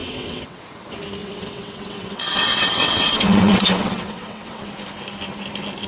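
Small electric motor whirring with scuffing noises as a floor-level robot pet camera drives out from under a sofa. A louder rushing scuff comes about two seconds in and ends in a sharp click, followed by a steady low hum.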